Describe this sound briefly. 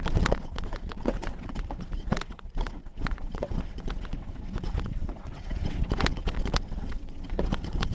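Continuous rattling and clattering as a hardtail mountain bike rides over a rocky trail, picked up by a small camera duct-taped to the handlebars: irregular knocks from the tyres hitting stones and the bike and camera shaking, over a low rumble.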